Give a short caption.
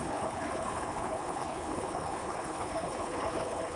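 Cabin noise inside an Airbus A330-300 airliner in flight: a steady, loud rush of jet engines and airflow with a constant engine drone.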